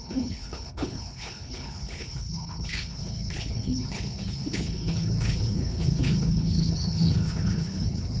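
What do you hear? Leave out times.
Knife cutting raw meat on a thick wooden chopping block, with scattered sharp knocks of the blade on the wood, over a steady high chirring of insects.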